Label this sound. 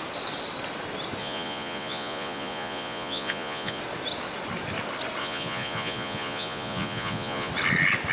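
duck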